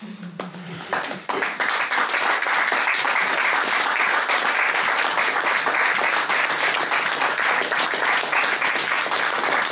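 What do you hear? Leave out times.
Audience applauding.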